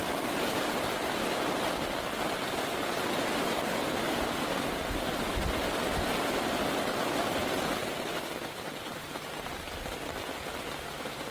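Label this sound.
rain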